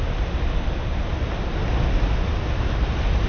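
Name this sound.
ocean surf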